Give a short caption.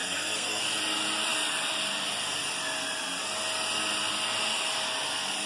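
Shark upright vacuum cleaner running steadily over carpet, a continuous whir with a steady hum. Its loudness swells and dips slightly as it is pushed back and forth.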